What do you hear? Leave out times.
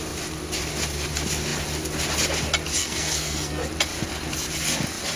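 Grizzly bears scuffling and wrestling in snow.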